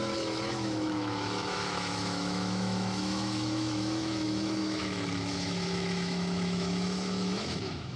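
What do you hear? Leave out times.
Lifted mud-bog pickup's engine working through a mud pit. It runs at low revs that creep upward.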